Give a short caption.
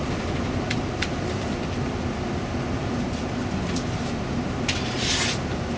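Steady engine and tyre noise of a Setra coach driving on the highway, heard from inside the cabin.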